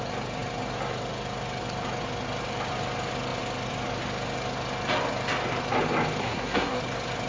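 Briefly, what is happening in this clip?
Diesel engine of a Liebherr tracked excavator running steadily at a construction site.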